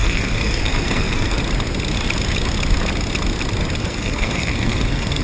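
Fishing reel being cranked in under load, with faint light clicks over a steady low rumble of wind and water.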